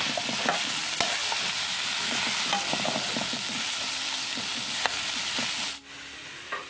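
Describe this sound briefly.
Chopped jackfruit frying in hot oil in an iron wok.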